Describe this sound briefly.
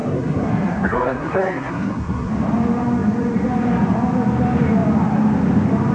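Monster truck engines running hard through a side-by-side race, a loud steady drone that swells and eases, with bursts of a voice over it.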